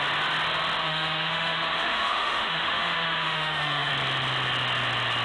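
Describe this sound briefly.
Motorcycle engine heard from on board, its pitch climbing as the rider accelerates out of bends and sinking slowly as he eases off into the next, several times over. A steady rush of wind runs beneath it.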